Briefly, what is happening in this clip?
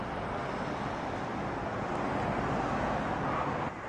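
City street traffic noise: cars running and passing on the road.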